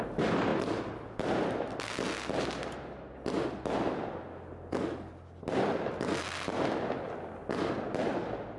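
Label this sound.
fireworks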